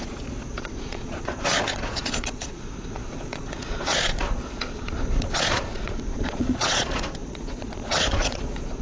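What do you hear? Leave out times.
Magnesium fire-starter rod scraped with a metal striker over wood-shaving tinder. First comes a long stretch of fast, continuous rasping.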